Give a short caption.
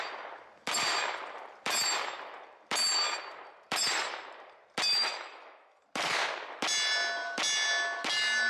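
A 9mm CZ Scorpion Evo firing about fifteen single shots.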